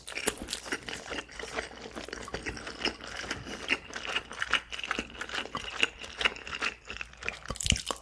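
Close-miked chewing of food, with many crisp crunches in quick succession and a louder crunch near the end.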